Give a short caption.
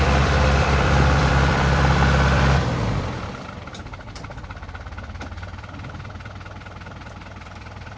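Iseki 6500 tractor's diesel engine running.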